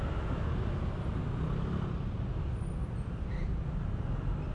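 Motorcycle engine running, heard from the rider's seat, with the steady noise of dense, slow-moving traffic around it.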